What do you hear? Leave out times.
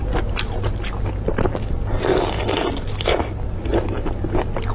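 Close-miked mouth sounds of a person biting and chewing whole marinated prawns: a steady run of crunches and small wet clicks.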